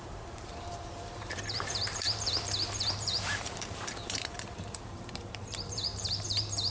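A small songbird singing two phrases of quick, repeated high chirps, about four a second, with a few sharp clicks and rustles from belt and knife-sheath gear being handled; the loudest click comes about two seconds in.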